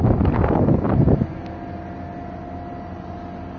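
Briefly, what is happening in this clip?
Outdoor condenser unit of a non-inverter air conditioner running: a steady fan and compressor hum.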